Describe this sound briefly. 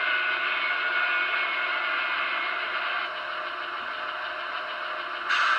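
HO-scale MTH Union Pacific 'Veranda' gas-turbine locomotive model's sound system playing the turbine at idle through its small onboard speaker.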